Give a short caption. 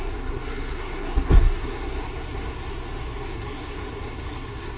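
VW Polo's engine idling with a steady low hum.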